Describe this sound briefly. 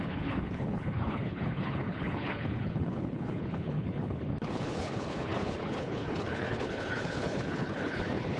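P-51 Mustang's Rolls-Royce Merlin V12 engine running at display power as the fighter manoeuvres and passes overhead, loud throughout.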